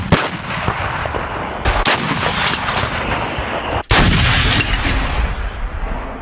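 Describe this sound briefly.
Towed artillery howitzers firing.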